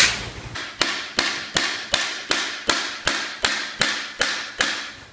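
Rubber mallet hammering a small wooden block held against a bent aluminium Sherman trap door, pounding its creases flat: about a dozen evenly spaced knocks, roughly two and a half a second, starting about a second in. A short clatter at the very start.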